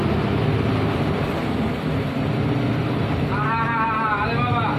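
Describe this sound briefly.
Minibus engine running and road noise heard from inside the cabin as it drives through traffic: a steady low drone with shifting engine hum.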